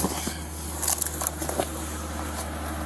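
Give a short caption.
Rustling, crackling and light knocks as gloved hands move a blanket and cardboard boxes in a truck cab, over a steady low engine-like hum.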